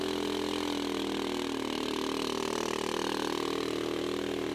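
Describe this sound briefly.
Quad bike (ATV) engine: a quiet, even idle.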